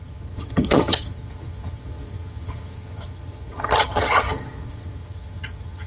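A sharp tap about half a second in as the warranty booklet is set down on the table, then a short burst of cardboard and plastic rustling around the middle as the mains charger is lifted out of the phone box's cardboard insert.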